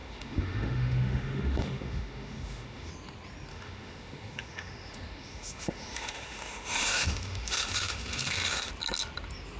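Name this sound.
cat kibble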